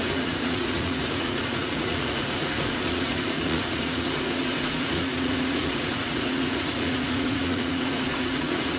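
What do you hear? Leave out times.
Small electric ice-shaving machine running steadily with a constant motor hum and whine as it shaves ice.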